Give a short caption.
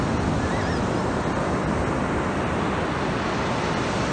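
Ocean surf breaking and washing ashore.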